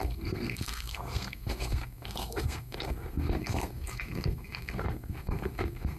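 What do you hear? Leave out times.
A person chewing and biting bread close to the microphone: a dense, continuous run of short mouth clicks and smacks.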